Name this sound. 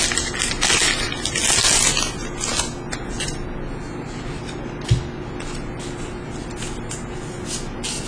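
card pack wrapper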